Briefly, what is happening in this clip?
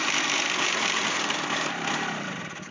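A few faint knocks as the kickstarter is worked.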